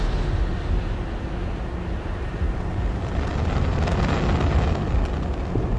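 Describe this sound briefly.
Jet engine noise for a high-flying jet.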